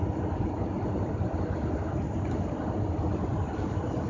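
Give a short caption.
Steady engine and road noise inside a truck's cab at highway cruising speed, mostly low rumble with a faint steady hum.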